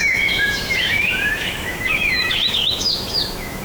Sound effects > Natural elements and explosions
Summer evening Sweden
An evening atmosphere in the Swedish archipelago. Light wind in the trees. Several birds. Blackbird, Chaffinch and many other different birds. One bumblebee. No traffic
ambiance, birds, field-recording, forest, nature, Sweden, wind